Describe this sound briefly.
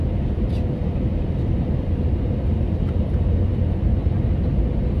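Airbus A321 airliner on final approach, heard inside the cabin: a steady low rumble of engine and airflow noise with a faint constant hum.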